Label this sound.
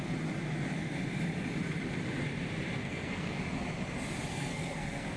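diesel train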